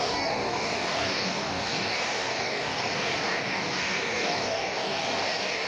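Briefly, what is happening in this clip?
ICE high-speed train passing close by along a station platform: a loud, steady rush of wheels and air with higher whining tones that waver above it.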